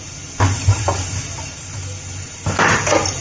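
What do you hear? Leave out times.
Wooden rolling pin and rolling board knocking and clattering while a paratha is rolled out.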